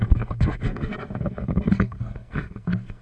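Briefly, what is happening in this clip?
Close-up scraping, rustling and irregular knocking as the camera is handled and moved about.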